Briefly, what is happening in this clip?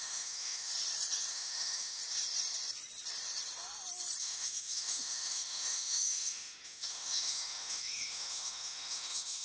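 Ultrasonic dental scaler running against the back teeth during a scaling, a steady high-pitched hiss and whine mixed with the suction tube drawing off water.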